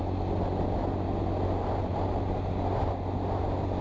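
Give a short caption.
Honda CBR125's single-cylinder engine running at a steady cruise, under a dense rush of riding noise on the helmet microphone.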